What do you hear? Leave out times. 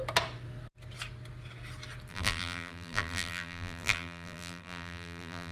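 Kitchen utensil sounds.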